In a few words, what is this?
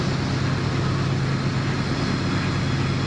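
diesel locomotive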